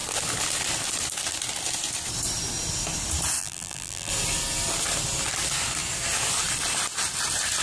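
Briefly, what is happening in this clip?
Water boiling in a stainless steel saucepan over a gas burner, a steady hiss and bubbling. Scattered clicks and crackles come in as the dried noodle block goes into the water.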